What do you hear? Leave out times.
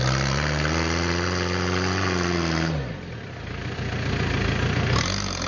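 Mini tractor engine revving under throttle.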